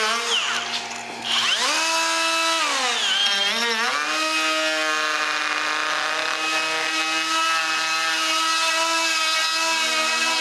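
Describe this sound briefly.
DeWalt 20V cordless die grinder running at high speed with a carbide burr hollowing a spoon bowl in dry apple wood. The motor whine sags in pitch as the burr bites into the wood and recovers as it eases off.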